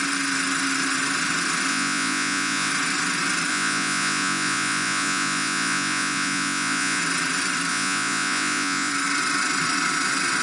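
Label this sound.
whir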